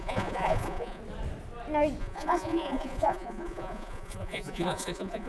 Main hall Chinese art display 3/4R
UK, 21 March, ~15:00